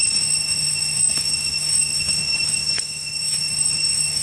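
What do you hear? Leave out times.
Insects droning in a steady, shrill, continuous whine made of several high tones at once.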